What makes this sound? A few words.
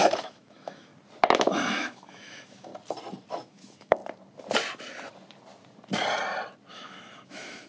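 hacksaw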